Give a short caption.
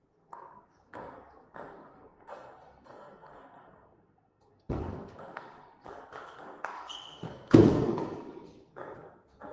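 Table tennis rally.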